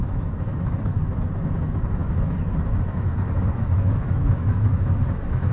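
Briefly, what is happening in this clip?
Steady low rumble and hiss of a cable car gondola cabin riding along its cable.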